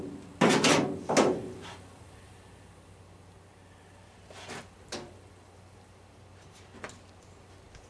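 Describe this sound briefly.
Sheet-metal furnace cabinet and parts clanking and rattling as they are worked on by hand.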